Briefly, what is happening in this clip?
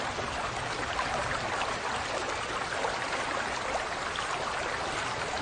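Steady rushing water noise, like a stream, with faint scattered ticks.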